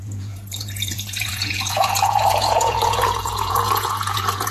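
Cold water poured in a stream into an empty glass tumbler, starting about a second in, its filling tone rising a little as the glass fills.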